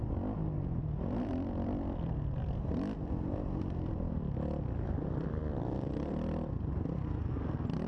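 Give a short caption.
Four-stroke dirt bike engine racing hard, revving up and down over and over as the rider opens and closes the throttle through the gears and turns.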